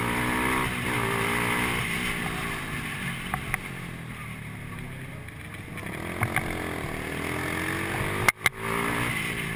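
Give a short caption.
Motorcycle engine accelerating up through the gears and easing off again several times, its pitch climbing and dropping back with each shift.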